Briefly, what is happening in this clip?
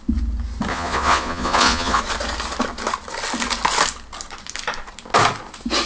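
Baseball card pack wrappers being torn open and crinkled, an irregular run of crackles and rips with a few sharper snaps.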